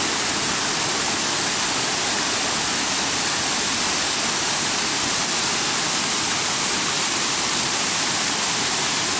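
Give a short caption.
Creek water pouring over the top of a waterfall and down a rocky cascade: a loud, steady rush of whitewater.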